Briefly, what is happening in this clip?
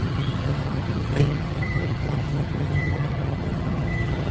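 Steady low rumble of city street traffic.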